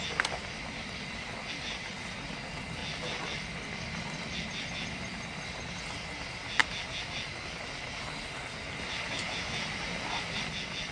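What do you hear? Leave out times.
Insects chirping in a steady pulsing rhythm over a low, even hiss from the simmering stew pan.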